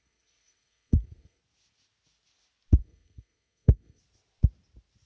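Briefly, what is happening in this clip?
About a dozen irregular dull taps and thumps of fingertips on a phone's touchscreen while drawing, picked up through the phone body by its own microphone.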